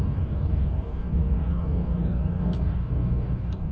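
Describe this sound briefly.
A Volvo FH Aero truck's diesel engine and tyre noise, heard from inside the cab as the truck picks up speed on a wet road.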